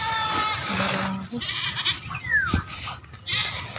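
A goat bleating, a high held bleat in the first second, with a sharp knock a little before three seconds in, likely a hoe striking the soil.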